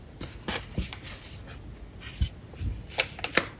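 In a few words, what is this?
batter pouring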